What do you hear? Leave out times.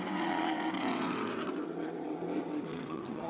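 Modified race car's V8 engine running at low speed.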